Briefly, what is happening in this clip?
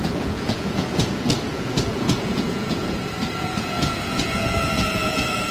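A CPTM Series 9500 electric multiple-unit train pulls into the station and passes close by, its wheels clicking in a rhythm over the rail joints.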